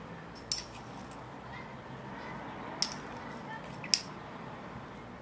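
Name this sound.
glass bowl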